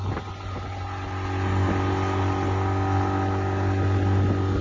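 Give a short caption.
Tohatsu 9.8 hp outboard motor running steadily at speed, pushing a loaded inflatable boat.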